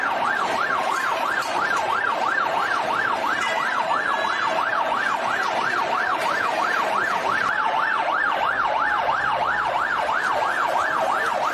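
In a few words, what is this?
fire engine siren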